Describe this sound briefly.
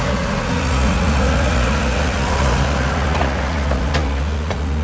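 Case 580M backhoe loader's diesel engine running as the machine manoeuvres, its note shifting a couple of times.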